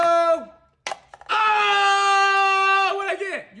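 Men's long drawn-out "ohhh" cries of suspense as a thrown ping pong ball bounces. One cry falls away in the first half second; a second is held on one pitch for about a second and a half, then trails off in falling slides. Two sharp ticks of the ball hitting the cups or table come shortly after the start and about a second in.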